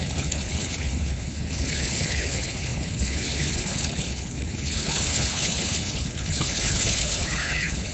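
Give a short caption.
Wind rumbling on the phone microphone over the wash of small waves on a pebble shore.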